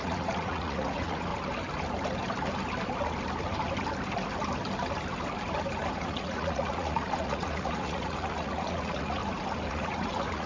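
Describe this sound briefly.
Small garden fountain: a water jet splashing steadily back into its stone basin.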